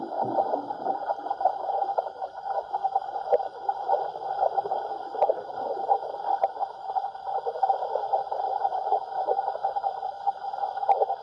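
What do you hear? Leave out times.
Muffled underwater noise with constant crackling and occasional sharp ticks, picked up by a camera submerged in a swimming pool inside a waterproof dive housing. It likely includes bubbles from a scuba diver's regulator.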